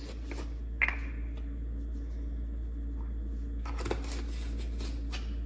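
Spice containers being handled on a kitchen counter: a few sharp plastic clicks and knocks as caps are opened and jars picked up and set down, with brief rattles of seasoning, over a steady low hum.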